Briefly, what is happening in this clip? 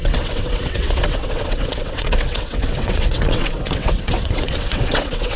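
Bicycle running on 32 mm gravel tyres over a dirt and gravel trail: a steady crackling crunch from the tyres, with frequent small clicks and rattles from the bike and a low rumble underneath.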